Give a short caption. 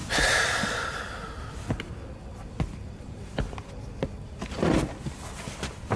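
A man's long breathy sigh.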